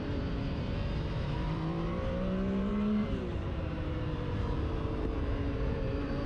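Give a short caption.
Triumph Tiger motorcycle's three-cylinder engine under way.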